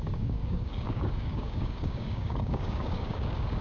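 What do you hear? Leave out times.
Wind buffeting a bike-mounted action camera's microphone over the rumble and rattle of a Specialized Stumpjumper Evo mountain bike rolling fast down a dirt trail.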